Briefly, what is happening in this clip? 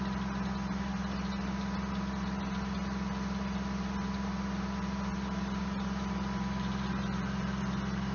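Antique tractor engine running steady, belt-driving the spinning blade of a Foley Belsaw M14 circular sawmill with a faint whine while the blade turns free between cuts.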